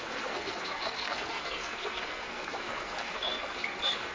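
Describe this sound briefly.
Flowing water, like a running stream, with birds chirping over it.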